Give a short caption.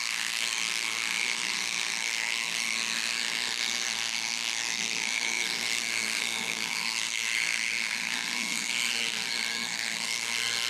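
Cordless electric beard trimmer running steadily as it cuts through short beard hair along the neck and jaw.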